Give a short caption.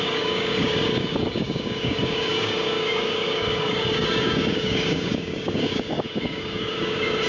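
Steady mechanical hum of constant pitch from the sailboat's machinery while the boat is under way, with wind and water noise over it.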